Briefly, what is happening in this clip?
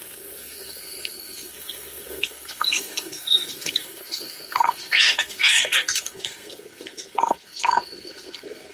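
Rainforest ambience.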